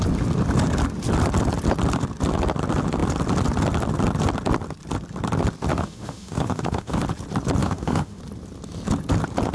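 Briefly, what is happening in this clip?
Wind buffeting the microphone of a camera riding on a moving bicycle, with a stream of knocks and rattles from rolling over rough asphalt.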